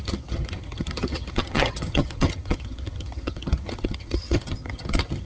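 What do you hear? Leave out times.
Plastic door trim panel of a Mercedes W204 front door being pried and pulled off: an irregular run of clicks, pops and knocks from the retaining clips and the panel, over a low rumble.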